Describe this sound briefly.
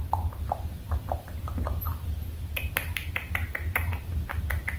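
Long fingernails scratching and rubbing through a small dog's fur around its head and ears, heard as a faint run of quick clicks and scratches.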